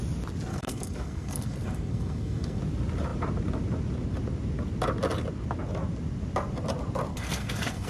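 Scattered metallic clinks and scrapes as tongs knock against a steel pot and boiling whelk shells and a crinkled aluminium foil tray is lifted off as a lid. The clatter grows busier in the second half. A steady low rumble runs underneath.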